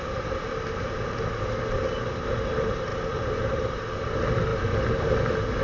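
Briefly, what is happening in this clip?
Steady drone and road rumble of a moving vehicle in traffic, heard from on board.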